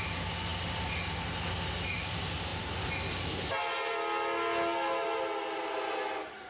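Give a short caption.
CSX diesel-electric freight locomotives approaching with a steady low engine drone and a regular ringing bell.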